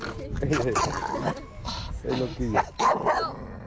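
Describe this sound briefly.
A dog barking and yipping in a series of short, sharp calls, with people's voices around it.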